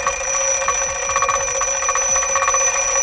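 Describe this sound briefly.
Twin-bell mechanical alarm clock ringing continuously.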